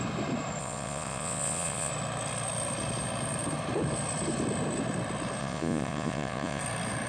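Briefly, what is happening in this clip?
Supakorn Hi-Tech rice combine harvester running steadily while cutting and threshing rice: a loud, continuous diesel engine and machinery drone, with a thin high whine above it that wavers slowly in pitch.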